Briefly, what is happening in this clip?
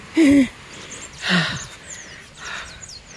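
A woman breathing hard with short voiced gasps and sighs, about five of them.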